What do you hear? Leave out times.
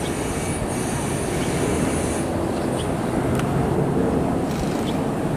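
Vintage IRT Lo-V subway train rolling over elevated steel track.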